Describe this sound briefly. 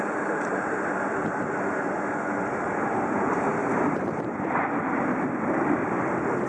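Airbus A380-841 jet engines (four Rolls-Royce Trent 970s) during touchdown and rollout on the runway.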